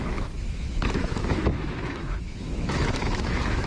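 Wind buffeting an action camera's microphone and mountain bike tyres rolling on packed dirt while riding a jump line, a loud, steady low rumble. The higher hiss thins out twice, briefly.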